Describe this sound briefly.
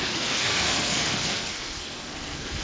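Ocean surf washing on the beach, rising and falling in slow swells, with wind on the microphone.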